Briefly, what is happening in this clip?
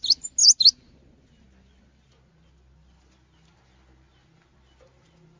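Cinereous tit singing.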